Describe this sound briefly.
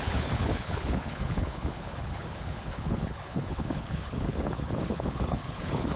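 Motorcycles riding along a brick-paved road: engines running steadily, with wind noise on the microphone and tyre rattle over the paving.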